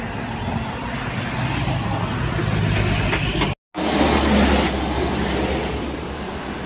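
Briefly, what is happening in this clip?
A motor vehicle passing on the road.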